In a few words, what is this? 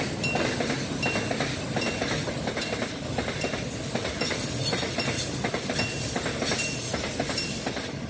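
freight train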